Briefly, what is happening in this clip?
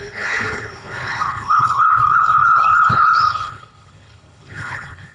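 Chalk scratching on a blackboard in short strokes, with birds chirping in the background.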